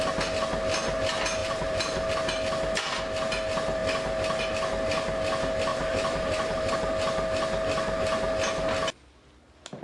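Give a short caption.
Mechanical power hammer forging hot steel, striking in a rapid, even rhythm of blows over a steady tone from the machine.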